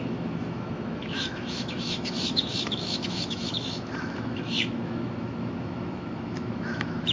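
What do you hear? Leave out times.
Female boat-tailed grackle singing.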